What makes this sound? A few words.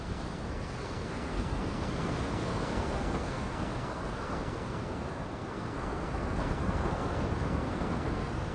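waves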